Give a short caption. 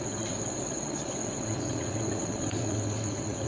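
Steady high-pitched chirring of insects.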